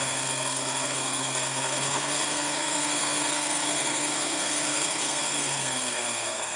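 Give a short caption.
Late-1940s Sunbeam Mixmaster Model 9 mixer's electric motor running with the juicer attachment spinning empty: a steady whine with a strong high hiss.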